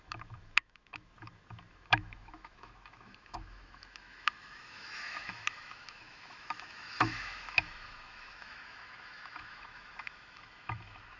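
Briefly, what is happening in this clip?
Raindrops tapping on a parked car's windshield and roof, heard from inside: sharp single taps at irregular intervals.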